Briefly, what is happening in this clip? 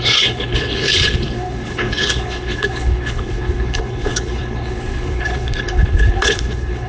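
Small clicks, taps and scrapes of a die-cast toy van with plastic parts being handled and rolled on a tabletop, scattered irregularly over a steady low hum.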